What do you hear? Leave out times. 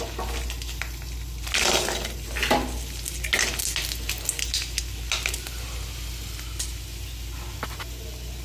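Dry round red chillies dropping one by one into a steel kadai with a little hot ghee.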